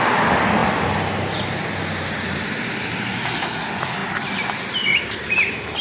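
A car passing on the street, its tyre and engine noise loudest in the first second or so and then slowly fading. Short bird chirps come in near the end.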